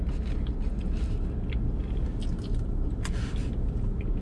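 A person chewing food, with scattered small clicks and scrapes of a utensil against a food container and one sharper click about three seconds in, over a steady low rumble inside a vehicle cab.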